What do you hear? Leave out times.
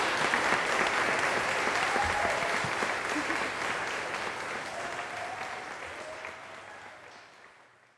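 Audience applauding, with a few whoops.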